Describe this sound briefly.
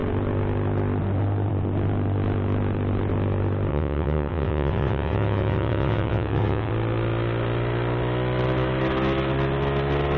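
Yamaha Vixion R's single-cylinder engine running through a Pro Liner TR1 full-system aftermarket exhaust while riding.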